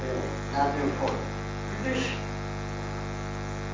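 Steady electrical hum from the room's microphone and sound system, a stack of even tones, with a few faint, soft voice fragments about one and two seconds in.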